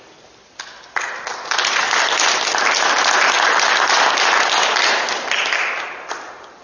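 Audience applauding: a few scattered single claps, then full applause from about a second in that dies away near the end.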